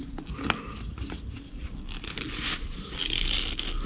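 Small metal clicks and scrapes of a hex driver turning the crankshaft end screw into a nitro engine's clutch, with a soft rubbing hiss about three seconds in and a sharper knock at the very end as the driver is laid on the bench.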